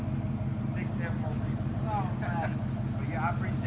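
A motor vehicle's engine idling with a steady low hum, with faint voices and calls over it.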